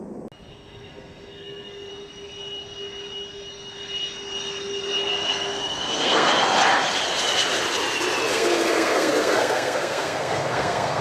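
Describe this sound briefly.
Twin J79 turbojets of an F-4EJ Kai Phantom II on approach: a high whine over a roar that grows loud as the jet passes close. The whine drops slightly in pitch as it goes by.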